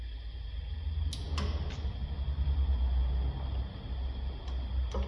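Sharp clicks and knocks of hand work on the car's underside: a quick cluster about a second in and two more near the end, over a steady low rumble.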